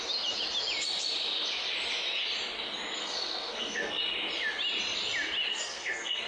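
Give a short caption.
Several small birds chirping and singing without a break.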